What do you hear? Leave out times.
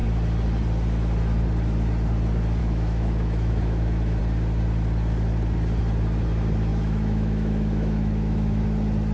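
Farm utility vehicle's engine running steadily while driving along a dirt lane.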